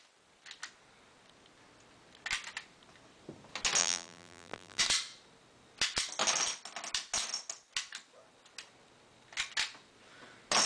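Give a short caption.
Lego rubber-band pistol with a working blowback slide being fired again and again: a long run of sharp plastic clacks at uneven intervals, some in quick clusters.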